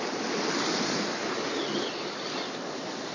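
Sea waves surging and washing against the rocks at the foot of a rocky shoreline, swelling a little about half a second in.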